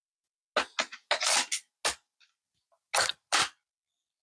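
Zius BK1S battery-powered blaster firing: a quick string of sharp shots over about a second and a half, then two more in fast succession.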